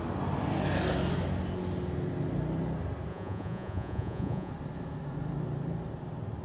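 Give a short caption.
Street ambience with a steady low rumble of traffic.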